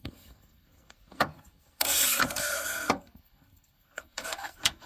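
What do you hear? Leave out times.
Hand work with tools on water-heater parts.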